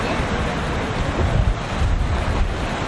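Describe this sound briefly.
Rough waves rushing and breaking, with wind buffeting the microphone in gusts.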